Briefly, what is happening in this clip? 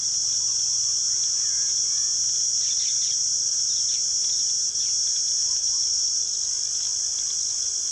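Steady, shrill insect chorus: a continuous high-pitched drone that eases slightly now and then.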